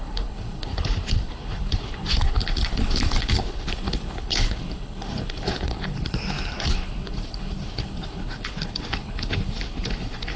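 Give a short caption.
Plastic clicks, knocks and scrapes from an Eivotor YX-3 condenser microphone and its mount parts being handled and fitted together, irregular, with a few louder knocks scattered through.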